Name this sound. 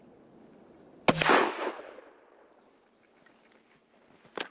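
shotgun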